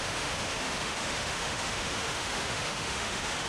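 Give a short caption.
Loud, steady rush of river water falling and running over rocks, with no change in level.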